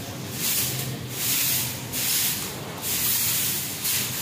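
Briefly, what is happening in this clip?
Short handheld grass broom sweeping a stone-tiled floor.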